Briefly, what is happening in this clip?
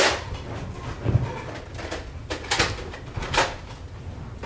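A handful of sharp, irregular clicks and knocks.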